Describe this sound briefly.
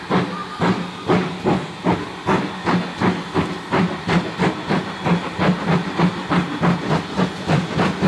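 GWR 5600 class 0-6-2 tank engine No. 6695 pulling away with a train, its two inside cylinders chuffing exhaust steam.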